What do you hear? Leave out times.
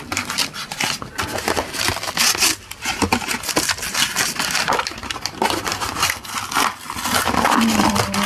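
Cardboard-and-plastic blister packaging of a Pokémon trading-card three-pack being torn and peeled open by hand: irregular crinkling, crackling and ripping.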